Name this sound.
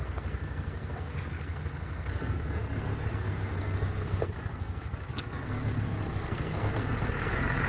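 truck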